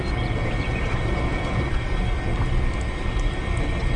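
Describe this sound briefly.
Steady machine noise with a thin, constant whine and a wash of hiss, like a small motor or pump running, with a few faint clicks.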